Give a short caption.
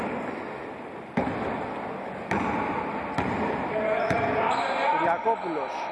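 A basketball bouncing repeatedly on a hardwood gym floor as players dribble and play, with players' voices in the echoing hall.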